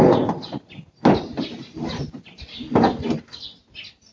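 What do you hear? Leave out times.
Birds chirping steadily in the background, with intermittent scraping and knocks as boxes and a tie-down strap are handled on the plastic bed liner of a pickup truck.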